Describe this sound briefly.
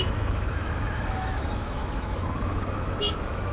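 Busy road traffic heard from a motorcycle in slow city traffic: a steady low rumble of engines and wind, with short horn toots from surrounding vehicles.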